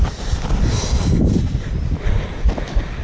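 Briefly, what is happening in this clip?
Loud low rumble of wind and rubbing on a body-worn camera's microphone as a player runs and dribbles a football on grass, with many short knocks from footsteps and ball touches.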